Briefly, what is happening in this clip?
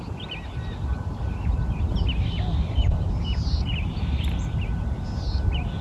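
Outdoor ambience of many small birds chirping and calling in short, scattered notes, over an uneven, gusty low rumble of wind on the microphone.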